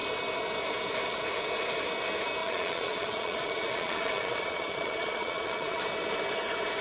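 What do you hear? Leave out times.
Electric heat gun running, a steady rush of air with a whine from its fan motor, blowing hot air to shrink heat-shrink tubing.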